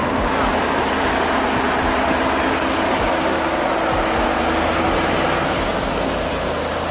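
A lifted Jeep Wrangler Rubicon 392's V8 running steadily at low revs as it crawls up a rocky dirt trail, under a steady rushing noise.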